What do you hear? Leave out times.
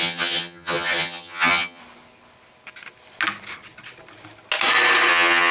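Bandsaw running and cutting small pieces of wood, a steady machine noise in two long stretches, with short broken bursts and handling clatter before and between them.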